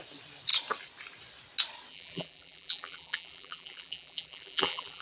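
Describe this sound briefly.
A person quietly chewing a mouthful of rice, with scattered soft mouth clicks at irregular intervals.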